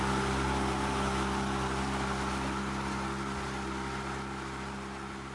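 A motorboat's engine runs steadily under the rush and hiss of water churning along the hull and in the wake. It grows gradually quieter as it fades out.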